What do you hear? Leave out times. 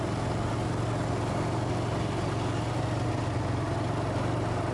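ATV engine running steadily at trail-riding speed, heard from on board.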